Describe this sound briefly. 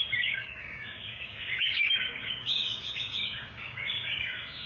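Caged red-whiskered bulbul singing.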